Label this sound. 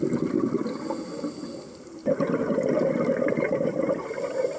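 water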